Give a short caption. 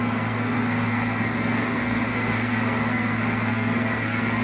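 Crawler bulldozer's diesel engine running steadily as the dozer shoves dirt.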